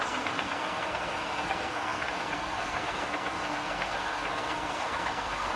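Mysore Kirloskar Enterprises 400 heavy-duty lathe running steadily, its geared headstock turning the chuck.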